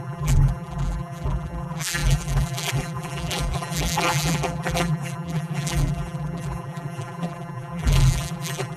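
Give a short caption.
A trading-card pack's foil wrapper torn open by hand and the cards handled: faint scattered crinkles and clicks.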